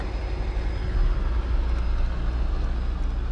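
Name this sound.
truck engine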